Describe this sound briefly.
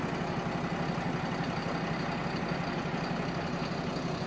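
Large tractor's diesel engine running loudly at close range as it pulls a Pöttinger loader wagon past.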